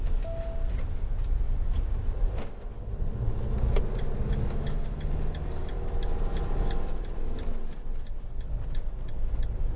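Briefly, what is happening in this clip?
Motorhome engine and road noise heard inside the cab: a steady low rumble, with the engine note rising and falling.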